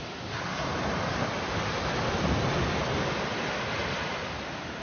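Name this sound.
surf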